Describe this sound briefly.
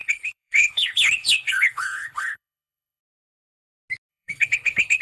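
Juvenile male white-rumped shama (murai batu, in its speckled 'trotol' stage) singing loudly.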